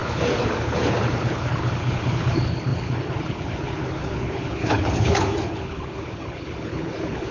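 Steady low mechanical rumble, with two sharp metallic knocks about four and a half and five seconds in.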